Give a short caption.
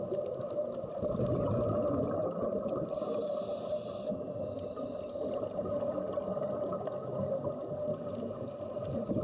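Scuba diver breathing through a regulator underwater.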